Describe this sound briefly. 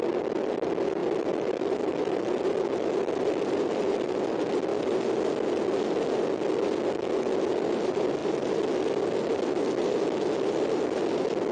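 Mazda MX-5's four-cylinder engine running hard under racing load, heard from inside the car.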